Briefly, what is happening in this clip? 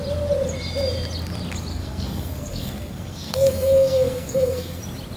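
Birds calling outdoors: a dove cooing in low, wavering phrases and small birds chirping high.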